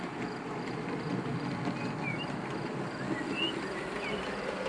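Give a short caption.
HO narrow-gauge model freight train rolling along the track.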